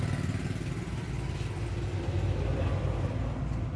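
A steady low engine rumble, running evenly throughout with no change in pitch.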